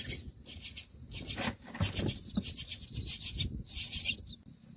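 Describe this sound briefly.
Common myna nestlings giving rapid, high-pitched begging calls while being fed.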